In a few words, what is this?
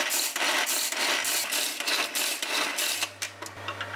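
food chopper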